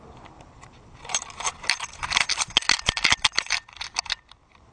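A dog's harness, collar and strapped-on action camera rattling and jangling in rapid clicks as the pit bull runs. The rattle starts about a second in and stops near the end.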